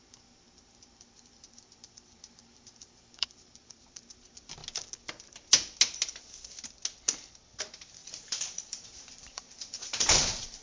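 A run of irregular sharp clicks and taps, starting faint and growing louder from about three and a half seconds in, with a brief loud rushing burst about nine and a half seconds in.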